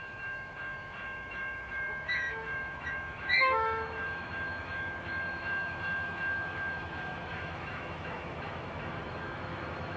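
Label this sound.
freight train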